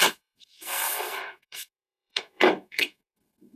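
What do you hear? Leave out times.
Small magnetic balls clicking sharply as they snap together, in quick clusters of clicks as ball blocks are pressed onto a magnetic-ball wall.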